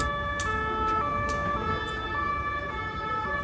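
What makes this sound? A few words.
tones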